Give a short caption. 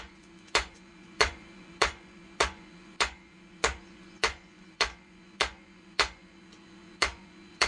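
Hand hammer forging a steel knife blank on an anvil, hammering down steel that is too thick.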